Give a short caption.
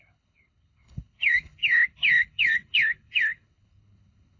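A caged sirtu (common iora) singing its 'nyiull' call, sliding downward in pitch and given again and again, mixed with two quick runs of about eight clipped, evenly spaced notes. This is the challenging call it uses toward a rival. Two short clicks can be heard, and a faint low hum runs underneath.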